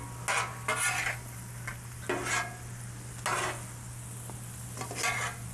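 Two metal spatulas scraping and clinking on a Blackstone steel griddle as candied sweet potato chunks are stirred and tossed, about seven strokes spaced unevenly. A sizzle and a steady low hum sit underneath.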